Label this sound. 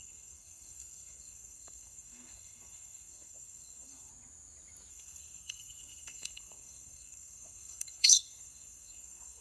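lovebird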